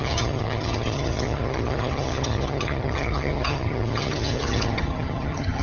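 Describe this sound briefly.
Pug puppy eating dry kibble from a stainless steel bowl: faint, irregular crunching and small clicks.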